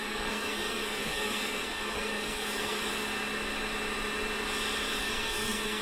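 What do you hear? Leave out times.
Pressure washer running with a foam lance spraying foam.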